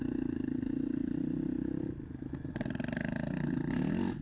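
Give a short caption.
ATV engine running under load through mud, its pitch rising and falling with the throttle. It comes with clattering knocks from the machine.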